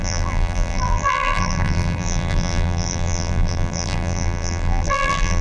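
An insect, cricket-like, chirping steadily at about three high chirps a second. A short pitched call cuts in about a second in, and another pitched sound begins near the end.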